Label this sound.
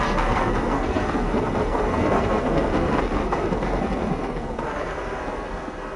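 train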